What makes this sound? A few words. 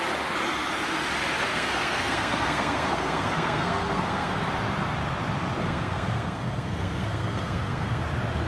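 ambulance siren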